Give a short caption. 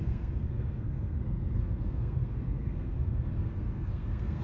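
A moving car's steady low rumble of tyres and engine on a town street, with other vehicles swishing past several times.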